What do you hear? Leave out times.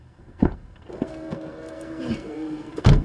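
Car door opened with a knock, someone getting in.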